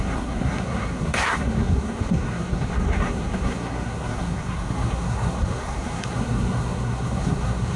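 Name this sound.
footsteps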